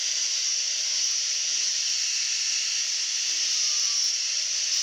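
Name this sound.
angle grinder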